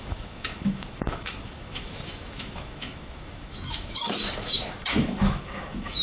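Chesapeake Bay Retriever whining in short high-pitched whimpers, loudest about four to five seconds in, with another brief whine near the end. A few light knocks come about a second in.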